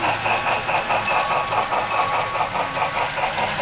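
Model train running past on the layout: a steam locomotive and its hopper cars going by on the track, making a steady mechanical sound with a rapid, even rhythm.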